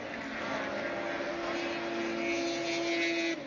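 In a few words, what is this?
snowmobile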